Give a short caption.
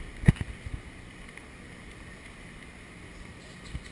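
Handling noise from a moving action camera: irregular knocks and rubbing on the camera body over a low, rumbling wind-like noise.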